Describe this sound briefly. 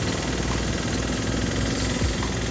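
Auto-rickshaw engine running steadily under way, heard from inside the open cabin, with road and wind noise.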